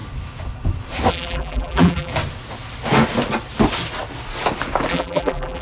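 Knocks, clicks and rustling of a cardboard box being fetched and carried by hand, the loudest knock about three and a half seconds in.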